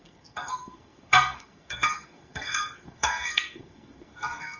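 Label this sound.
fork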